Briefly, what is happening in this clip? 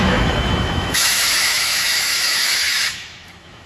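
Compressed air hissing in on-off bursts.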